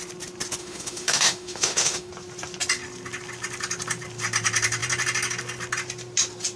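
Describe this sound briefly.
Hand threading die in a die stock being turned on a threaded metal rod clamped in a bench vise: repeated metallic scraping and clicking strokes as the die cuts.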